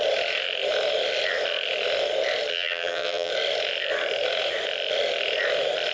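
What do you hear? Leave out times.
A dense chorus of many frogs calling together: a continuous croaking drone underneath, with a crowd of higher, quickly repeated calls overlapping on top.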